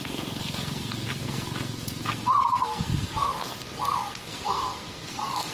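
A dove calling: a loud rolling note, then four shorter cooing notes about half a second apart. A faint low drone dies away during the first two seconds.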